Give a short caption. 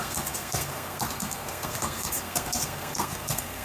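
Typing on a computer keyboard: a quiet run of irregular key clicks as a line of text is entered.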